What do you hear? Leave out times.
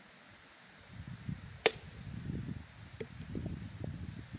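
Axe chopping into a locust log: about nine sharp blows at uneven intervals.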